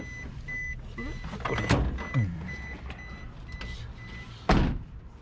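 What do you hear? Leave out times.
Suzuki Every DA64V van's warning beeper sounding a rapid, repeated high beep while the driver's door stands open with the key in the ignition.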